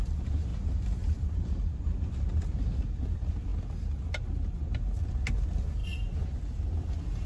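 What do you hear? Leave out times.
Car driving over a rough, broken gravel road, heard from inside the cabin: a steady low rumble of engine and tyres.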